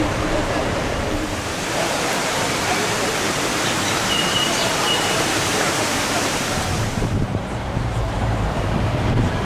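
Steady rushing noise of wind buffeting the camera microphone, strongest from about one and a half to seven seconds in, over a low traffic rumble.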